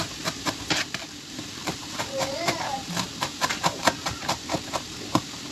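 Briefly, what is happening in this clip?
Kitchen knife chopping fresh herbs on a plastic cutting board.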